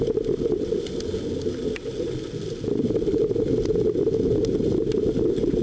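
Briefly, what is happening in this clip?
Underwater scuba-dive sound: a muffled low rush of regulator breathing and exhaled bubbles.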